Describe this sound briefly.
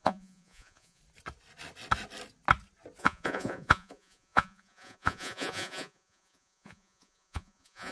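Bamboo poles being cut and worked with a hand blade. There are stretches of rasping, saw-like strokes across the wood, mixed with sharp wooden knocks and taps.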